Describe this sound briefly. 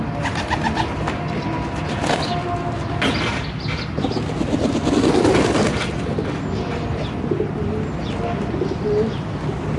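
Domestic loft pigeons cooing, low wavering calls.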